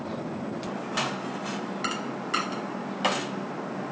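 Faema Faemina espresso machine humming steadily during an automatic pour-over, with four short sharp clinks from about a second in, the last one the loudest.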